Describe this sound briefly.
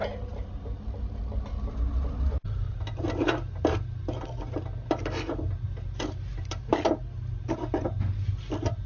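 Metal tongs clicking and knocking against hookah charcoal cubes and the coils of an electric burner as the coals are turned, a string of short, irregular taps over a steady low hum.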